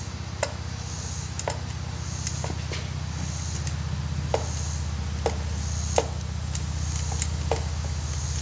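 Scattered light metallic clinks and taps of hand tools, a wrench and then locking pliers, being worked at a motorcycle's oil filter, about a dozen in all. A steady low hum runs underneath.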